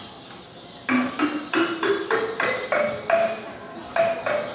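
A bell-like tuned percussion instrument plays a run of quick struck notes, about three a second, climbing step by step up a scale from about a second in.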